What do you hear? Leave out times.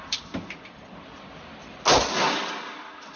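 Handgun firing Federal aluminum-cased ammunition.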